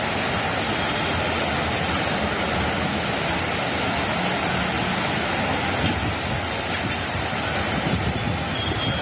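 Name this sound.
bus engine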